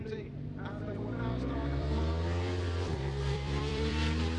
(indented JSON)
{
  "title": "Silverstone Circuit, Towcester, United Kingdom - British Superbikes 2000 ... race two ...",
  "date": "2000-07-02 15:30:00",
  "description": "British Superbikes 2000 ... race two ... one point stereo mic to minidisk ...",
  "latitude": "52.07",
  "longitude": "-1.02",
  "altitude": "152",
  "timezone": "Europe/London"
}